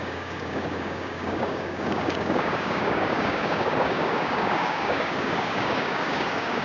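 Wind noise with a low steady hum. About two and a half seconds in, this gives way to a louder, steady rush of heavy storm surf breaking on a beach.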